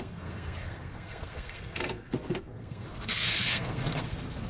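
Wind on the microphone and sea water washing against a boat's hull under a steady low rumble, with a few light knocks about two seconds in. A brief loud splash comes about three and a half seconds in as a hooked mangrove snapper is lifted from the water alongside.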